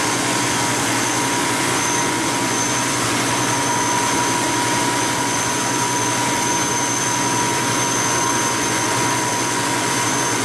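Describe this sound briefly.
Motorboat engine running at speed.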